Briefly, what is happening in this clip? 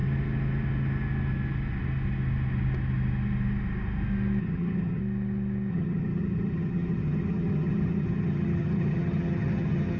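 Lamborghini Gallardo LP 570-4 Superleggera's V10 exhaust, heard right at the tailpipe, running steadily as the car drives along.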